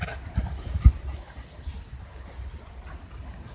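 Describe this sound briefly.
Corgis at play on grass.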